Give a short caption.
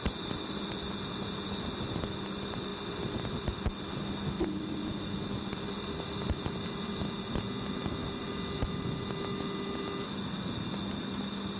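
Voyager 2's Plasma Wave Subsystem (PWS) recordings played as sound: a dense crackling static with steady tones running through it, one high and others low like a hum.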